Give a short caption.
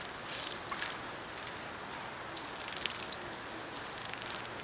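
Small songbirds chirping with many short, high calls, including a couple of quick runs of rapid notes, over a steady faint hiss. Light splashing from birds bathing in a birdbath mixes in.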